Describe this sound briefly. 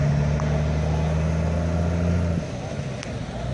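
A heavy truck's engine running as it pulls a houseboat on a trailer out onto the road.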